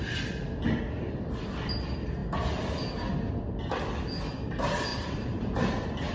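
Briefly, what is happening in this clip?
Steel trowel working Venetian plaster on a ceiling: a series of irregular scraping strokes against the plaster.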